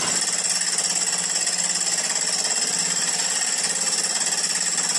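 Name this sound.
milling machine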